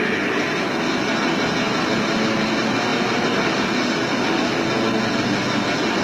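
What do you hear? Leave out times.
Extreme metal band playing live: heavily distorted electric guitar and fast drumming blurred together into a dense, steady wash of noise on a lo-fi recording.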